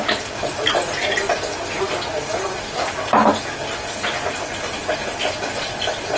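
Cooking oil poured from a small drinking glass into a glass measuring cup, with light glassy clicks. About three seconds in, the glass is set down on the counter with one sharp knock.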